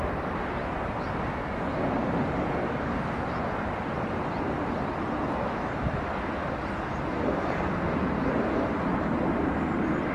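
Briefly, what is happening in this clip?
Boeing 787 airliner's jet engines at takeoff thrust on the takeoff roll: a steady roar carrying a high whine.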